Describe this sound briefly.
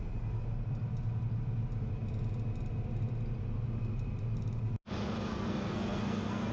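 Heavy farm machine engine running steadily with a constant low drone.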